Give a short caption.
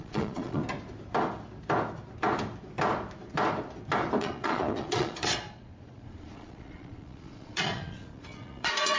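Metal being struck in a car's engine bay.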